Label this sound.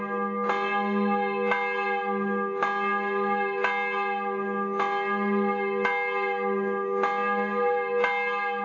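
church bell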